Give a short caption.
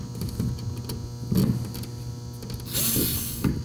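A screwdriver tightening the mounting screws of an electrical outlet box set in drywall.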